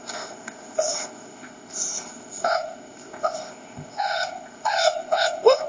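Great Dane puppy whimpering and whining: a string of short, high cries with sliding pitch, coming closer together and louder over the last few seconds.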